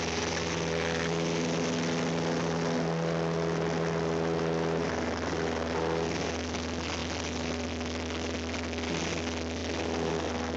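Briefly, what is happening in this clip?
Cessna 172's piston engine and propeller running at full climb power after takeoff, heard from inside the cockpit as a steady, loud drone with wind rush.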